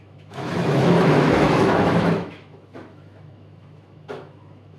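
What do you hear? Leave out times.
Buckets and sacks of building material being moved about on a bare concrete floor.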